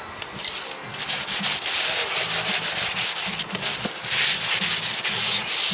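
A rag rubbing and wiping across the face of a new cast-iron brake disc, a scratchy back-and-forth rubbing that gets louder about one and a half seconds in. The disc is being cleaned with methylated spirits to strip its thin coating of grease.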